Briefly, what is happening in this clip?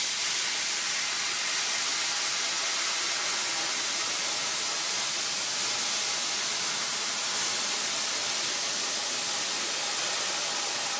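8000 W laser cutting machine cutting 16 mm brass plate: a steady hiss of the assist gas jetting from the cutting nozzle through the cut.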